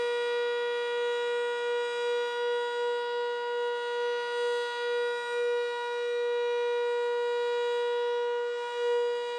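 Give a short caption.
Sentry 7V8-B outdoor warning siren sounding the steady alert signal: one continuous tone held at a constant pitch.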